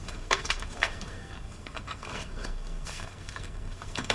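Power-adapter cable being unwound and handled, rustling against itself, with a few sharp clicks and taps as the cord and plastic power brick knock about, several of them together about half a second in and again near the end.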